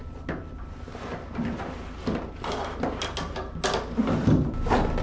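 Two-part carbon-fibre kayak paddle sections being slid down into a fabric backpack: fabric rustling and scraping, with a few light knocks as the pieces go in.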